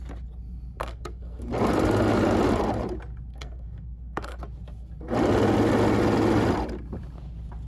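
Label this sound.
serger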